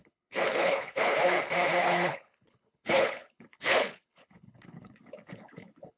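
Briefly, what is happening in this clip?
Handheld electric mixer run in about five short bursts.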